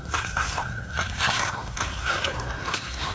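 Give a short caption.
Irregular splashing and sloshing of shallow water.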